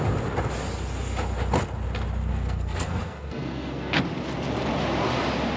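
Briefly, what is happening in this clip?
Road vehicles on a snow-covered road: a steady low engine and traffic rumble with a few sharp knocks.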